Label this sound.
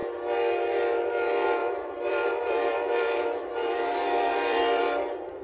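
train horn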